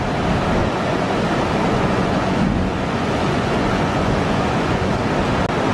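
Whitewater rapids of a fast mountain creek in high flow, a steady rush of churning water over boulders. The rush dips briefly near the end.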